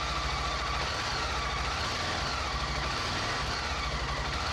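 Suzuki XF650 Freewind's single-cylinder four-stroke engine running steadily, a fast, even low pulsing.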